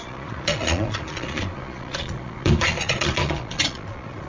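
Stainless-steel kettle and its lid clinking and clattering as the lid is fitted and the kettle is handled in a steel sink: a string of sharp metal clicks and knocks, the loudest a little under three seconds in.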